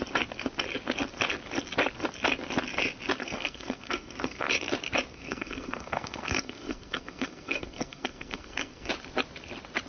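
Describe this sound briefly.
Close-miked chewing: a person working through mouthfuls of shumai and steamed rice, a dense run of small wet clicks and crunches.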